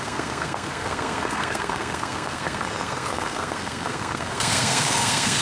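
Steady rain falling on a wet road, with scattered drop ticks. Near the end the sound jumps suddenly to a louder, steady rushing noise.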